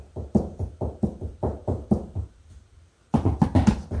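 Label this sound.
knocking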